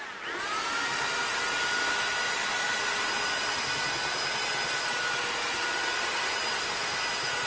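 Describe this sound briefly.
Hand-held electric drill with a paddle mixer churning plaster in a plastic bucket.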